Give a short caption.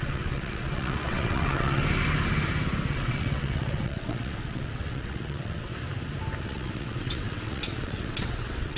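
Outdoor ambience of a steady low rumble.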